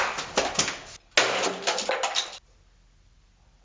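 Two loud bursts of knocking and rattling from a wooden door being opened, cut off suddenly about two and a half seconds in, leaving quiet room tone.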